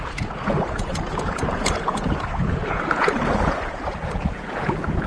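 Wind buffeting the microphone over lapping shallow sea water, with scattered light clicks. One click, about one and a half seconds in, is sharper than the rest.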